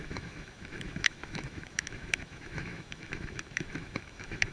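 Rain falling in a downpour, with sharp irregular ticks, about two a second, of drops striking close to the microphone over a low rumble.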